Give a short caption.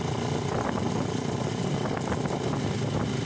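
Motorcycle engines running steadily throughout.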